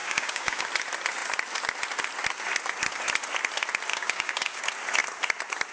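Audience applauding, a dense patter of many hands clapping, which dies away near the end.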